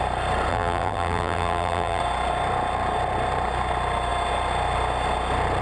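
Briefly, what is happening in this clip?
RC helicopter in flight, its motor and rotors heard up close from a camera mounted on the aircraft: a steady high whine whose pitch wavers slightly as the throttle changes.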